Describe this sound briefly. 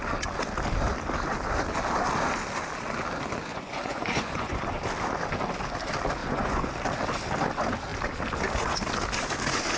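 Mountain bike descending at speed, heard from a GoPro on the rider: a steady rush of wind and tyre noise on the trail, with constant rattling and clattering from the bike over rough ground.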